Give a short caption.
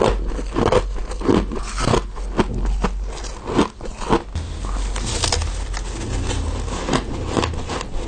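Repeated crunching bites and chewing of fluffy humidifier frost scraped from a freezer.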